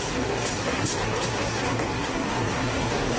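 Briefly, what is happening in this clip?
Diesel locomotive running along the track, heard from its cab: a steady, loud rumble of engine and wheels with clickety-clack of rail joints.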